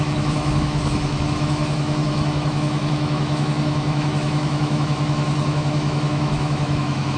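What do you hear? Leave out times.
Iseki 325 rice combine harvester running steadily while harvesting, a constant engine hum with two steady low tones.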